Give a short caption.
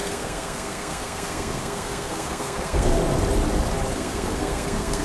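Heavy rain falling steadily, with rolling thunder.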